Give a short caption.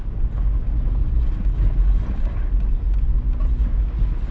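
Toyota 4Runner's engine running at low speed as it crawls over ruts and rocks up an incline, with scattered knocks and clatter from the rough trail.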